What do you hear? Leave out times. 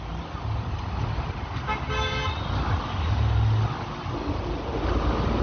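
Motorcycle riding in city traffic: a Yamaha FZS V3's single-cylinder engine and wind noise.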